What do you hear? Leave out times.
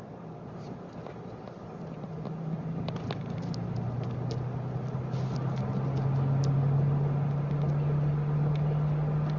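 A car being driven: a steady hum of engine and road noise.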